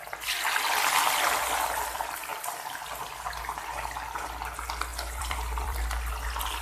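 Marinated fish pieces deep-frying in hot oil, a busy steady sizzle. It grows suddenly loud about half a second in as another piece goes into the oil, then eases back to a steady sizzle.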